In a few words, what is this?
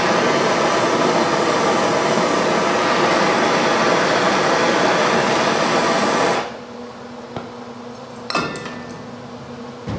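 gas torch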